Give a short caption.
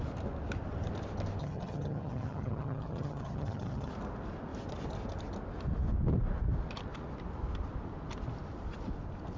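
Wind rushing over the microphone of a head-mounted camera on a high-rise facade, with several loud low buffeting gusts, over faint scraping of window-cleaning work on the glass.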